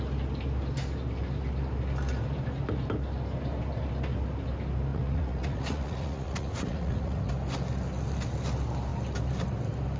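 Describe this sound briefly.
Chinese cleaver chopping crispy deep-fried chicken on a thick cutting board.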